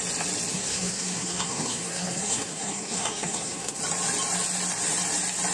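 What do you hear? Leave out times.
Hot oil sizzling in an aluminium kadhai on a gas stove, a steady hiss over a low hum.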